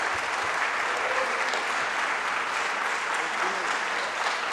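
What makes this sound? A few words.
applause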